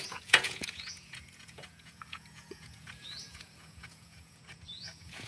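Light clicks and taps of a hose fitting being handled on a power sprayer pump's brass manifold, the loudest a little under half a second in. A bird repeats a short rising chirp about four times.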